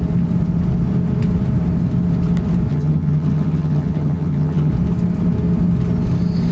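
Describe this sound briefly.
Cabin noise of an Airbus A350-900 taxiing: a steady drone from its Rolls-Royce Trent XWB engines at taxi power, with a few faint clicks.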